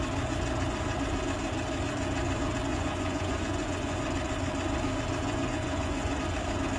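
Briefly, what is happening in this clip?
A steady, unchanging hum with a constant tone and low rumble under an even hiss, machine-like, with no events or changes in it.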